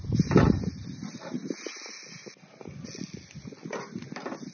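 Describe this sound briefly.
Irregular rustling and crinkling of a plastic bag being cut open and raw chicken breast being laid into a frying pan on a butane camp stove, with several sharp clicks and knocks.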